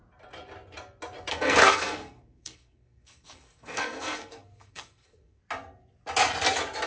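Pressed-steel motorcycle frame panels being handled and seated against the engine: irregular metal scraping and clanking in a few bursts, the loudest about one and a half seconds in.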